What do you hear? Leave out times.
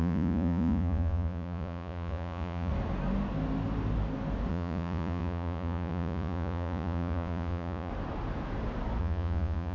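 City street traffic ambience: vehicles running along the road as a steady noise bed.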